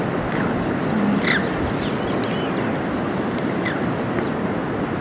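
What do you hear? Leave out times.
Outdoor ambience: a steady rushing noise, with a few faint, short bird chirps scattered through it.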